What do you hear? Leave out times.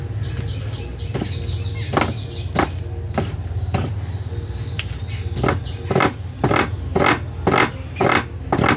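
Hands kneading and squeezing ripe palmyra palm fruit fibres to work the pulp out.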